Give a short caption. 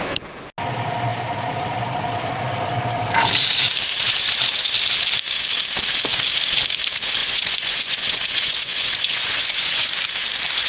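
Potato sticks frying in oil in a pan.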